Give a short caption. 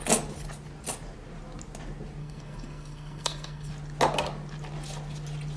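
A few light clicks and knocks from art supplies being handled, the last as acrylic paint tubes are picked up, over a steady low hum.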